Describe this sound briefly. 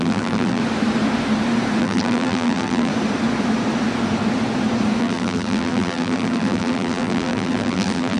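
A steady, fairly loud engine-like drone with rumbling noise throughout.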